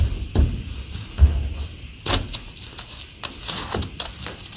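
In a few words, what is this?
horse hooves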